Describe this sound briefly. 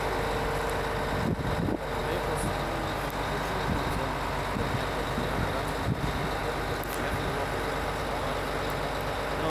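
Idling bus engine right behind the microphone: a steady, loud running noise from the bus as it waits to leave, nearly drowning out the interview voices beneath it. A few short knocks and thumps come through it.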